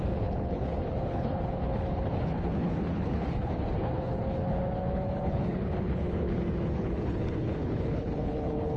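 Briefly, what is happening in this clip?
BMW S1000RR inline-four engine running at a steady cruise on a winding road, its pitch rising and falling gently several times with throttle changes, under a constant rush of wind noise on the camera.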